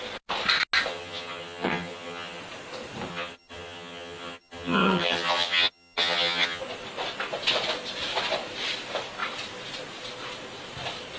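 A few faint clicks and knocks of a gas hob burner being lit under a pot, over a faint steady background, with a short faint voice sound about four and a half seconds in. The audio cuts out completely for an instant several times.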